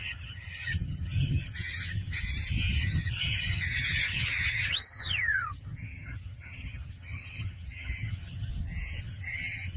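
A shepherd's whistle command to a working kelpie, about five seconds in: one loud clear note that sweeps up, then slides steeply down. Birds chirp over and over in the background, with a low rumble of wind on the microphone.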